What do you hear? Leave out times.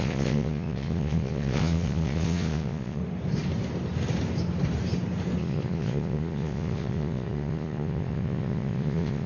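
City bus engine running under way, heard from inside the cabin with road noise and scattered rattles.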